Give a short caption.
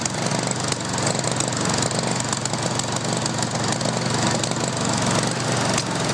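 Briggs & Stratton 20 hp OHV V-twin lawn-tractor engine running loud through a custom dual exhaust made from old lawnmower mufflers, as the tractor drives.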